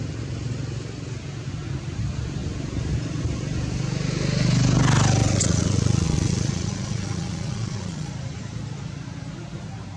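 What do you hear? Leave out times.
Motor vehicles passing by.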